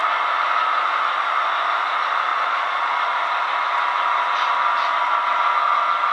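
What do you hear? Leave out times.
Model train double-stack well cars rolling along the track: a steady whirring clatter of small metal wheels on the rails.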